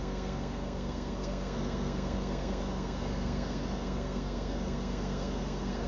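A steady, even, low machine hum with no change throughout.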